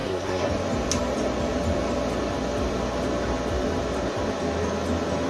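Steady hum from two Felicity low-frequency inverters idling with no load on them, their transformers energised. A single sharp click about half a second in.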